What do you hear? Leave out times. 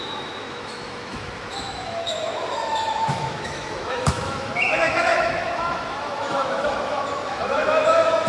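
Volleyball rallies echoing in a large sports hall: players' shouted calls in bursts.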